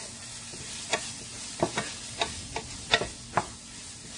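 Wooden spoon stirring onions and tomatoes frying in a sauté pan: a steady sizzle with about eight irregular knocks and scrapes of the spoon against the pan.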